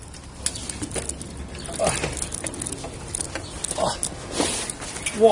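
Bicycle riding up a stepped concrete ramp, rattling and knocking repeatedly as it jolts over the small steps in the slope.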